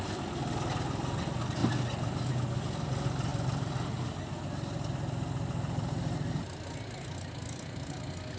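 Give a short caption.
John Deere tractor's diesel engine running steadily as it works through mud with its front dozer blade and rear plough, with a few sharp knocks and clicks.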